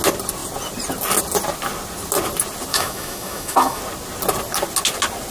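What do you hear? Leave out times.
Small metal rivets clicking and clinking as they are handled from a loose pile on a wooden bench and fitted through holes in leather pieces. Scattered sharp clicks.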